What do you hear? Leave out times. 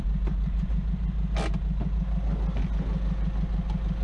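Truck engine running with a steady low throb.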